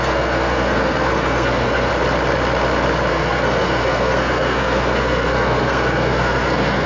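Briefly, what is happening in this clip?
Engine of an Al-Jon Model 400 logger/baler running steadily.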